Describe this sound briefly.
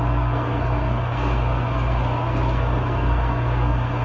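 Steady hum of an over-the-range microwave's vent fan running above the stove.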